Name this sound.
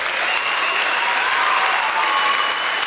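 audience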